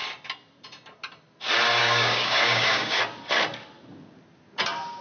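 Cordless power ratchet with a 13 mm socket running bolts into a steel bash plate in short bursts, the longest about one and a half seconds in and lasting about a second and a half. Near the end a man cries out in pain as the tool strikes his hand.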